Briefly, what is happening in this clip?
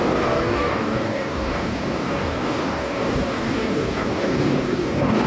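Rotary beech veneer peeling line running.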